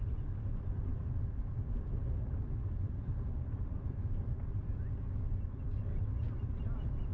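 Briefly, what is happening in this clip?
Steady low wind noise buffeting an action camera's microphone while cycling.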